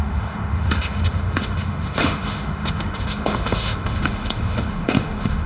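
A tennis rally on a hard court: a tennis ball struck sharply by rackets twice, about three seconds apart, with lighter ball bounces and footsteps on the court between, over a steady low rumble.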